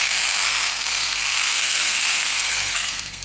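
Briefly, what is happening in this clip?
Electric drill boring a hole into a painted wall for a TV wall-mount bracket.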